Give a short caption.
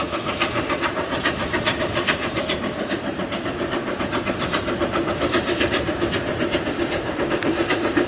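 Bulleid Light Pacific steam locomotive 34092 City of Wells, a three-cylinder engine, working hard up the line, its rapid exhaust beats growing steadily louder as it approaches.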